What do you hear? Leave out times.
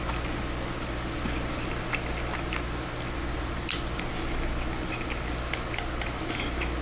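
Wooden chopsticks clicking now and then against a ceramic rice bowl while a man eats an egg-and-rice bowl.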